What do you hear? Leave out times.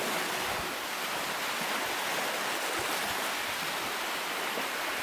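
Steady rush of sea surf washing on a beach.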